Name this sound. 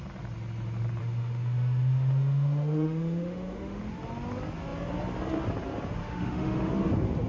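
car engine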